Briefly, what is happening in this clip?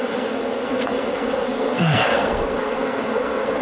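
Honeybees buzzing steadily around an opened nuc hive, a low continuous drone from many bees in flight.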